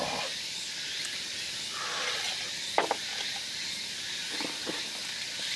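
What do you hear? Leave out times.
Steady sizzling of meat frying in a lidded pan, with scattered light clicks and knocks throughout.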